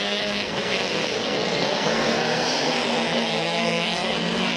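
Engines of several autocross race cars running hard on a dirt track, a steady mixed drone of engine notes at overlapping pitches.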